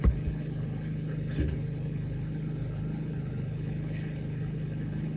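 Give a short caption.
An engine running steadily at an even idle.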